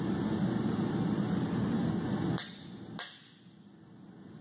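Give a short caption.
A handheld air tool runs steadily, driving a new cam bearing into a 7.3 Powerstroke diesel block with a cam bearing installer.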